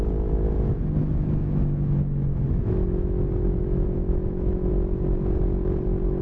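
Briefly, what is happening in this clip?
CFMoto 400NK's parallel-twin engine running steadily at cruising speed, with wind rushing over the microphone.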